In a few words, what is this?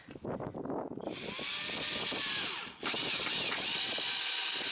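power drill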